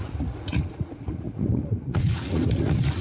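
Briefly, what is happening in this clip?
Daytime aerial fireworks.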